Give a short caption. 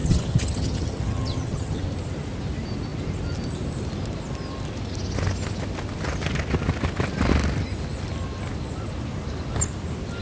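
Tits at a winter feeder, great tit and blue tit, giving short high call notes, with soft wing flutters as they fly in and out.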